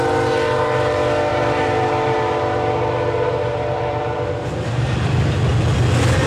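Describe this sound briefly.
CN diesel freight locomotive's air horn sounding for a level crossing.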